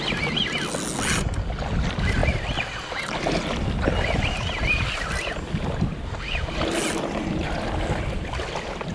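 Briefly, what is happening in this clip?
Gusty wind buffeting the microphone over choppy bay water, with a Shimano Spheros spinning reel cranked in short spurts as a hooked bluefish is fought on the line.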